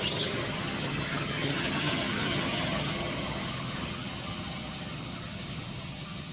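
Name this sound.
cicada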